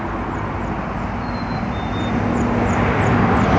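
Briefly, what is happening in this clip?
Vehicles crossing the bridge.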